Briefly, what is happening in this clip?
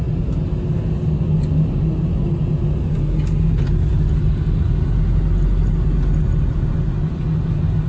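A car driving along a snowy road, heard from inside the cabin: a steady low rumble of tyres and engine.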